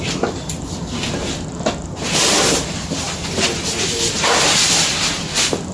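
Handling noise while a large TV panel is fitted into its frame: scattered light clicks and knocks, with two louder rustling swells about two and a half and four and a half seconds in.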